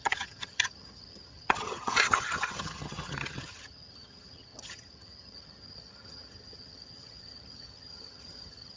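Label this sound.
trowel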